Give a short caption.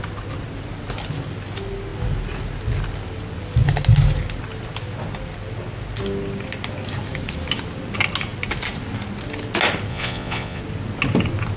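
Needle-nose pliers and a screwdriver clicking and scraping against the metal cap of a Samsung 18650 lithium-ion cell as it is pried apart. Irregular small metallic clicks throughout, with a few duller knocks.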